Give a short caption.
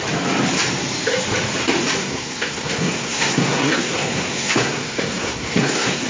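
Fully automatic bottle and tube screen printing machine (LH ZSY1) running through its printing cycle.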